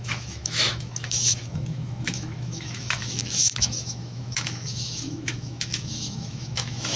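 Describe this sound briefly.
Rose stems and leaves rustling and clicking irregularly as roses are gathered one by one into a hand-held bouquet, over a steady low hum.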